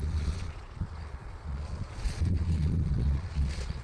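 Wind buffeting a phone's microphone: an uneven low rumble that gusts stronger in the second half, with faint brief rustles above it.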